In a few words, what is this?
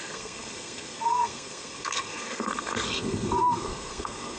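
whistled call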